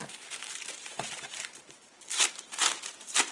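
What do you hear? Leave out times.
A stack of Cardfight!! Vanguard trading cards being handled and flipped through by hand: a rustling of card stock with irregular sharp snaps as cards slide and slap against each other.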